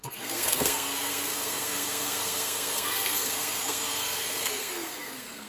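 Riccar 8905 vacuum cleaner's motor switched on, spinning up with a rising whine to a steady run, then switched off about five seconds later and winding down with a falling pitch.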